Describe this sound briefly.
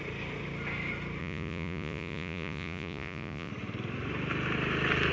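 Small petrol scooter engine running steadily while the scooter is ridden slowly.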